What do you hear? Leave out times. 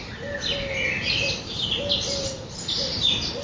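Many small songbirds chirping and singing together in a busy morning chorus.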